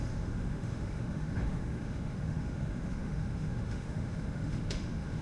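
Steady low rumble of room background noise picked up by the microphone, with a faint steady tone and a couple of brief clicks, one about one and a half seconds in and one near the end.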